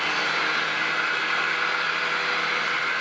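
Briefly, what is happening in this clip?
Snowmobile engine running steadily under way along a trail.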